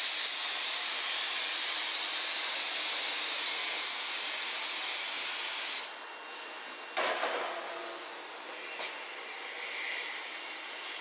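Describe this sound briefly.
A compressed-air vacuum lifter for gas cylinders hissing steadily.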